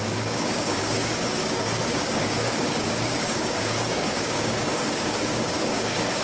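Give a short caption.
Shallow rocky stream running steadily over stones.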